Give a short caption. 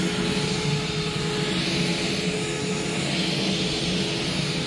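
Hoover Preferred/Spirit upright vacuum cleaner running on carpet.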